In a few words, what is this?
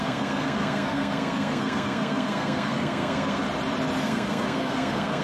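hand dryer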